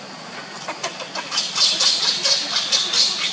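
Baby macaque giving rapid, high-pitched squealing cries while being pinned down by another monkey: a quick run of short shrieks, about five a second, starting about half a second in, that grows louder in the middle.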